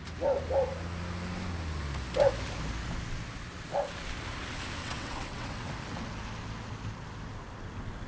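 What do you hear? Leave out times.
A dog barking repeatedly.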